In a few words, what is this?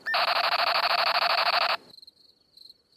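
cricket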